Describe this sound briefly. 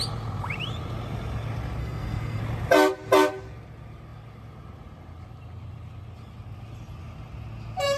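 Heavy trucks driving past with their diesel engines running.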